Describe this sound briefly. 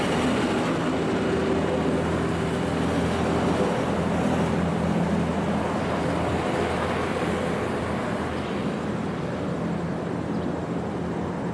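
Heavy diesel trucks running under load as they pass on a hill climb.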